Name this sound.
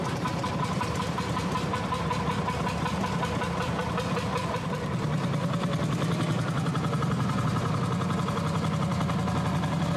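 tractor engine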